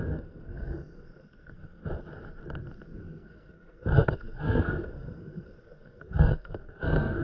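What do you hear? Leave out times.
Stand-up paddleboard paddle strokes.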